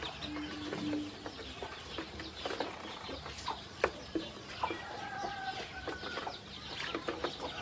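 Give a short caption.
Ducklings peeping continuously in many short, quick chirps, with light ticks of their bills pecking feed off a plastic toy truck bed.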